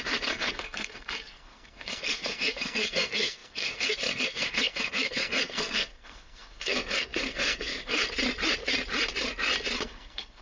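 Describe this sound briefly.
Dead branches snapping and cracking.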